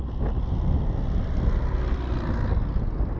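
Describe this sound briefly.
Wind buffeting the microphone.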